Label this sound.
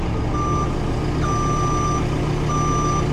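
backup alarm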